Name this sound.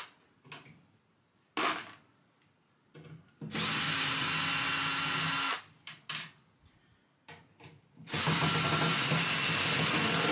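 cordless drill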